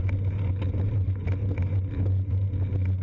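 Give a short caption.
Steady low hum and rumble with frequent small knocks, picked up through a seat-post mounted GoPro Hero 2 housing as the bicycle rolls over pavement.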